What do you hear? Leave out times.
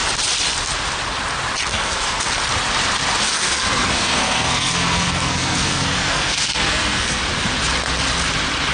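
Outdoor noise of wind and passing street traffic, with patches of hissing and rustling and a few clicks as sand is poured from a bag onto driveway ice.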